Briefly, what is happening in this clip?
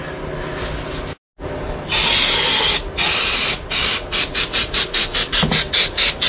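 A metal lid pressed back onto a gallon can of carburetor dip.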